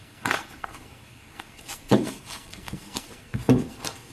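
Trading cards in plastic toploaders being gathered up on a desk: a few separate knocks and clacks, about four in all.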